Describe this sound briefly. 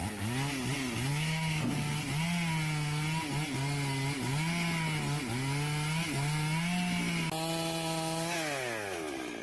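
Stihl MS 382 two-stroke chainsaw cutting logs, revved in repeated bursts with dips in pitch as the chain bites.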